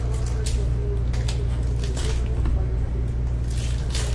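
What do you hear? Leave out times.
Foil trading-card pack wrappers being torn open and crinkled by hand, in a string of short rustling tears, over a steady low hum.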